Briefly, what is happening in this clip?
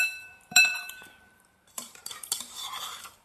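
Metal spoon clinking and scraping against ceramic noodle-soup bowls.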